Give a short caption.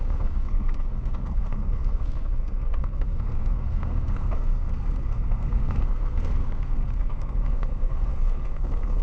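Jeep driving slowly over a gravel desert trail: steady low engine and tyre rumble with small knocks and rattles.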